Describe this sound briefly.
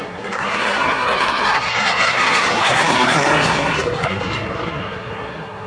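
Aircraft passing overhead.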